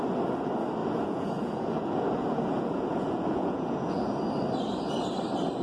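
R62A subway cars rolling past along an underground station platform, a steady loud rumble and clatter of wheels on rail. A higher-pitched squeal joins about four and a half seconds in.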